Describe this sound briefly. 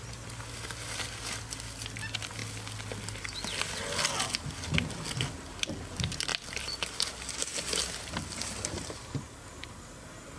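Lion biting and pawing at a pangolin rolled into its armour.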